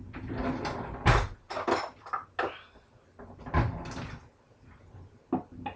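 Kitchen cupboard and utensil clatter: a series of sharp knocks and rattles as a lower cupboard is opened and items, including a funnel, are taken out and handled.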